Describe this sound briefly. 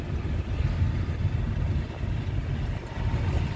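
Suzuki car driving along a road, heard from inside the cabin: a steady low rumble of engine and tyre noise.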